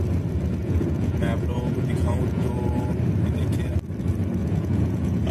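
Steady low road and engine rumble inside a Hyundai i20's cabin while it cruises on an expressway.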